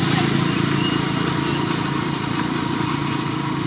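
Steady low engine drone that holds one pitch.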